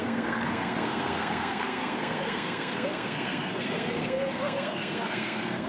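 Racing kart engines running together: a loud, steady drone in which engine pitch wavers up and down.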